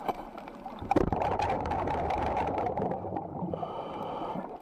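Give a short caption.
Underwater water noise, gurgling, with many scattered clicks.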